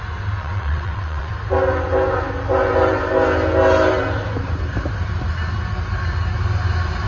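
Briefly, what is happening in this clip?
Diesel-hauled freight train approaching and passing at speed: a steady low rumble from the GE ET44AH and ES40DC locomotives' diesel engines.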